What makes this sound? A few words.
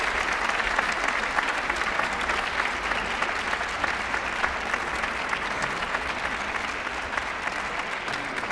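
audience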